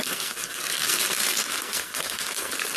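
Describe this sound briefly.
Brown kraft paper and white packing paper crinkling and rustling without a break as hands pull apart and unwrap a paper-wrapped parcel.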